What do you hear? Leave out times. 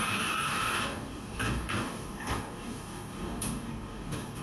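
Café background.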